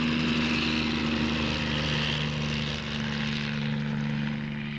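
Helicopter in flight, a steady engine drone with rotor noise, easing slightly near the end.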